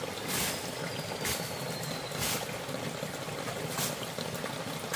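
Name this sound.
water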